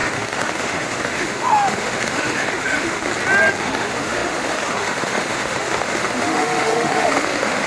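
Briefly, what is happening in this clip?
Scattered distant shouts and calls from lacrosse players and the sideline over a steady outdoor hiss.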